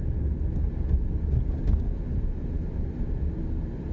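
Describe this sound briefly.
Steady low rumble of an automatic car driving at an even city speed, engine and tyre noise heard from inside the cabin.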